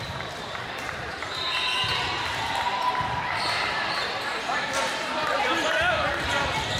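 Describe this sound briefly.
Indoor volleyball play in a large, echoing gym.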